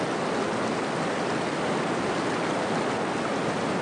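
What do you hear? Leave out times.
River water rushing over rocks and rapids below a waterfall: a loud, steady, unbroken rush.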